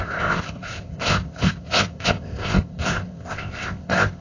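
Silicone spatula spreading mustard back and forth across a crisp toasted lavash flatbread: soft, rhythmic scraping strokes, about three a second.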